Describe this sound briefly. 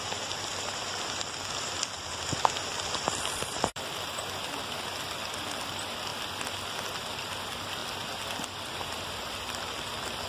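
Steady rain falling, a constant hiss with occasional sharper ticks of single drops landing close by.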